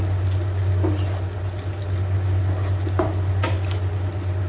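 Wooden spatula stirring beef strips and onions in a simmering non-stick pan, the sauce bubbling wetly, with a few sharp taps of the spatula on the pan about one, three and three and a half seconds in. A steady low hum sits under it all.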